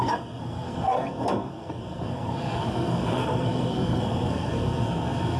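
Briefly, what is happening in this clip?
Steady hum of rooftop air-conditioning machinery, broken by a few short metal knocks and squeaks from hand work on an opened package unit.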